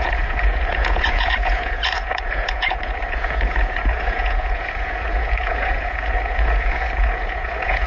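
Mountain bike ridden along a dirt singletrack: tyre and drivetrain noise with the bike rattling, and a run of sharp clatters between about one and three seconds in as it goes over rough ground. A steady low rumble lies under it all.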